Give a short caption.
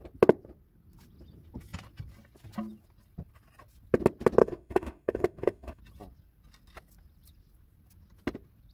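Rubber mallet tapping ceramic floor tiles down into their bed of tile adhesive: several bursts of quick, dull knocks with pauses between.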